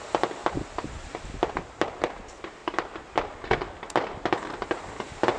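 Fireworks going off in a rapid, irregular barrage of sharp bangs and cracks, several a second.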